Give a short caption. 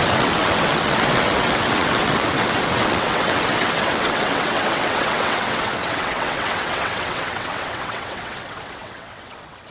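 Ocean surf.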